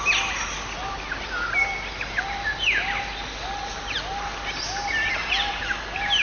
Jerusalem National Park, Northern Rivers, Australia, Dawn Chorus: whip birds
A recording of whip birds as the sun rises through the dense foliage of Jerusalem National Park